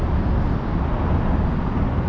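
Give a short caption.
Steady outdoor city noise of traffic, with a heavy low rumble.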